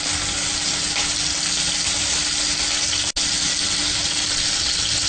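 Grated ginger and ginger-garlic paste sizzling in hot oil, a steady frying hiss, with one brief dropout a little past three seconds in.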